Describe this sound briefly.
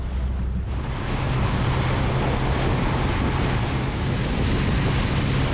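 Lake water taxi's outboard motor running at speed, a steady low hum under loud wind on the microphone and rushing water.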